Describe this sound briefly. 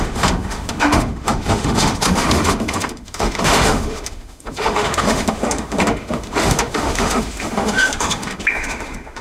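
Slideshow soundtrack.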